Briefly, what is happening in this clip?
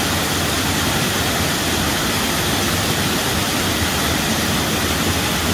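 Rain falling, a steady hiss with scattered drop ticks.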